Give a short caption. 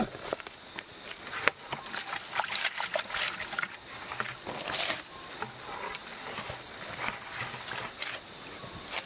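Steady high-pitched chorus of insects droning on without a break.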